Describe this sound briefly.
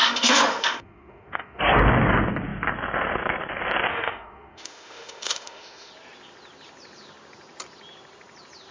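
Flint fire-starter rod scraped again and again with a metal striker to throw sparks onto toilet paper: a run of short rasping scrapes and sharp clicks, needing many strikes before the paper catches.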